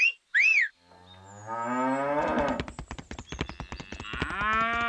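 Two short whistles, then a cow mooing twice: a long moo rising in pitch and a second moo near the end, with rapid clicking under the second.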